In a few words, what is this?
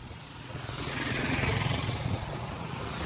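motorcycle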